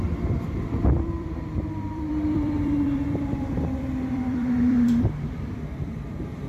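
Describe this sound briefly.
A Siemens-Düwag NGT6DD low-floor tram in double traction running, heard from inside its rear cab: a steady low rumble with a few knocks from the wheels on the track. A traction-motor whine slowly falls in pitch as the tram slows.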